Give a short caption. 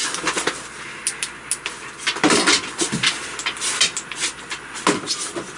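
Small round LED puck lanterns being switched on and handled on a tabletop: several sharp, spread-out clicks and knocks from their push-buttons and from the lanterns being set down.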